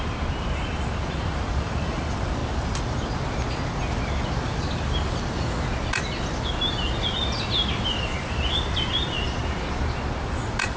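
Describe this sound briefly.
Outdoor ambience: small birds chirping in scattered bursts over a steady low rumble.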